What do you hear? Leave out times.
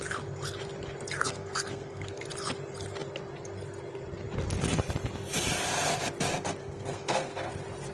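Soft, snowy freezer frost crunching as a metal spoon scrapes into it and scoops it up, in two louder spells of dense crunching with quieter crackles between. A steady low hum runs underneath.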